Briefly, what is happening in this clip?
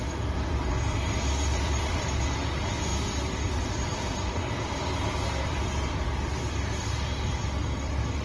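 ATR 42-600 turboprop parked on the apron with an engine running: a steady turbine whine and rumble with a few high, constant tones, its propellers standing still.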